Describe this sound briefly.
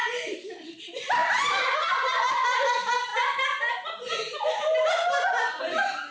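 Loud laughter from people in the room, mixed with bits of indistinct talk.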